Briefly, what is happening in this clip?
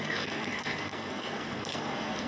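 Eating rice and curry by hand from a stainless steel plate: chewing and mouth smacks, with scattered small clicks and ticks from fingers working the food on the plate, over a steady low hum.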